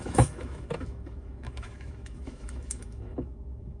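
Handling noises from objects being picked up and moved: one loud knock about half a second in, then scattered light clicks and rattles.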